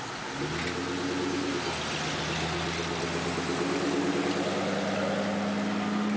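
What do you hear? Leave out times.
A late-1940s Chrysler Town & Country woodie convertible driving past at low speed.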